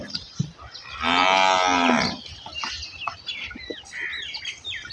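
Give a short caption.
Nili-Ravi water buffaloes lowing.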